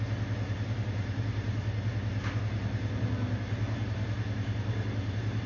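A steady low machine hum with a fast, even flutter in its loudness, running without a break.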